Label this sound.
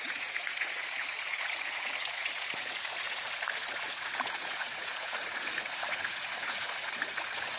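fountain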